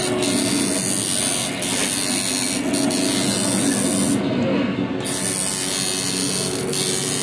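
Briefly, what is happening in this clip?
Coil tattoo machine buzzing steadily as its needles work into the skin.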